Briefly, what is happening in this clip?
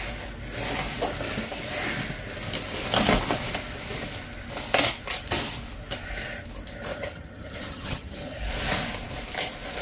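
Bubble wrap crinkling and rustling as it is cut open with scissors and pulled off a package, with irregular crackles and a few sharp snaps.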